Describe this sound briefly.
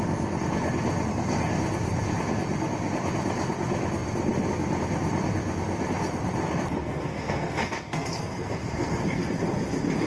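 An LHB passenger coach of the Cholan Express running at speed, heard from its open doorway: a steady rumble and rattle of the wheels on the rails, with rushing air.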